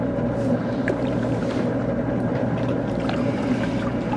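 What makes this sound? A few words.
aquarium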